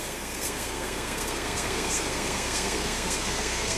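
Steady low drone of a semi-truck's idling diesel engine heard inside the cab, with a few faint rustles as the camcorder is handled.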